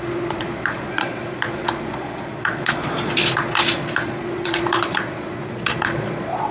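Irregular clicking of a computer keyboard and mouse, single clicks and short quick runs, over a faint steady hum.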